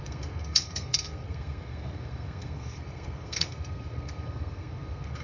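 Steel trigger guard and hinged floorplate of a Remington 700 BDL being handled and seated into the wooden stock: a handful of sharp metallic clicks and clinks, the loudest about half a second in. A steady low hum runs underneath.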